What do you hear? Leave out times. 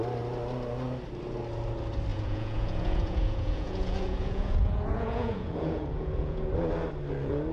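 Class 10 off-road race car engines revving hard, their pitch climbing and dropping repeatedly through gear changes and throttle lifts.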